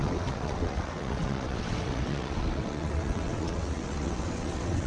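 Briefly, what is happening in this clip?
River rapids rushing around an inflatable raft: a steady, loud rush of water with a heavy low rumble.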